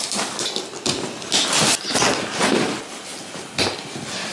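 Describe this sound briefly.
Handling noise from packing a backpack.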